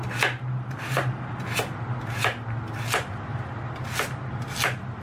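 Chef's knife chopping peeled carrot on a plastic cutting board: about nine sharp knocks of the blade against the board at an even pace, roughly one and a half a second. A low steady hum runs underneath.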